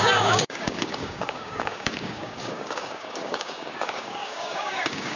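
Loud crowd shouting, cut off abruptly about half a second in. Then scattered gunshots from police, sharp single cracks about a second apart, over fainter shouting voices.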